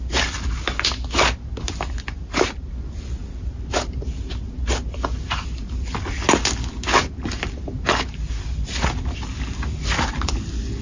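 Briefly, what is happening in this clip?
Soft icy, snow-based slime squeezed, stretched and folded between the hands, giving irregular crackling pops and sizzles.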